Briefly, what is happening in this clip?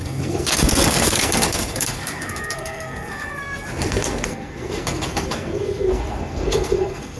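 Domestic fancy pigeons cooing, a low repeated burbling that goes on throughout.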